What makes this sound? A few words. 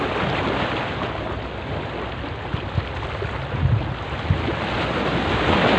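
sea waves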